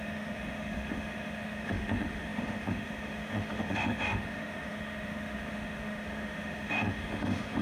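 Apple Macintosh SE running with a faint steady hum, and a few soft clicks of disk access about one and a half, three and a half and six and a half seconds in as it boots from the Welcome to Macintosh screen toward the desktop.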